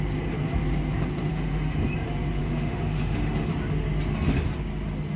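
Singapore Changi Airport Skytrain, a driverless rubber-tyred people mover, running along its guideway, heard from inside the car: a steady low rumble with a constant hum. Two brief knocks come near the end.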